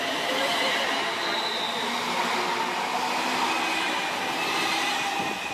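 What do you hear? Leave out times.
London Northwestern Railway Class 350 electric multiple unit running past the platform.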